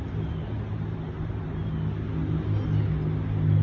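A low, steady engine or motor hum that grows louder near the end.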